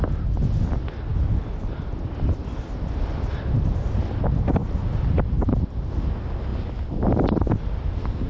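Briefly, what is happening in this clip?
Wind buffeting a body-mounted action camera's microphone as a skier descends fast through deep powder, with the rushing and swishing of skis cutting through snow. It is a steady, loud rumble broken by irregular short surges.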